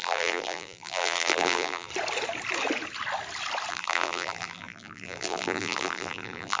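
Water splashing and dripping in irregular surges as a gill net is lifted out of shallow pond water with a fish thrashing in the mesh.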